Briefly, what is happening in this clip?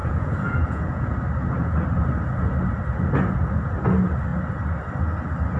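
Inside a moving passenger train coach: the steady low rumble of the wheels running on the rails, swelling and easing, with scattered clicks from rail joints and points.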